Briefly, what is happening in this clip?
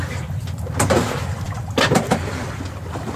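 Boat engine running with a low steady hum, under scattered knocks and clicks of gear and the phone being handled in the boat.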